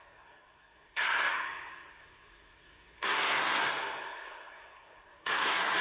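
Three shots from a Springfield Armory XD(M) Compact 9mm pistol, about two seconds apart, each a sharp crack followed by a long echo off the walls of the indoor range.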